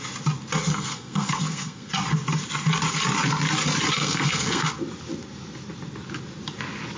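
A whisk beating egg yolks and sugar in a nonstick saucepan: quick wet clicking and scraping against the pot, stopping about four and a half seconds in.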